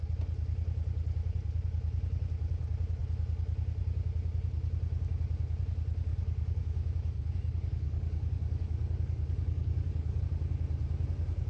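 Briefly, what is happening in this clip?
ATV engine running at a steady low rumble, the revs holding even with no rise or fall.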